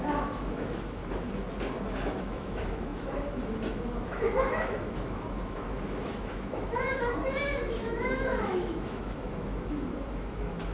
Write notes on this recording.
street ambience, stony paths, afternoon, cold day, first words into red notebook in Koper